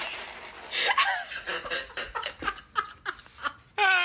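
A person laughing hard in short, breathy bursts, with a higher, drawn-out note near the end.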